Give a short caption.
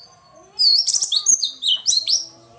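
Female white-eye (pleci) giving rapid clusters of high, downslurred chirping calls, the kind of female call used as a lure to get males singing.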